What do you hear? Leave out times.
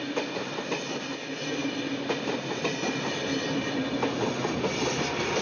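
A ČD Railjet passenger train passes close by, its coaches clattering over the rail joints with wheels squealing on the curve, pushed by a ČD class 1216 Taurus electric locomotive at the rear.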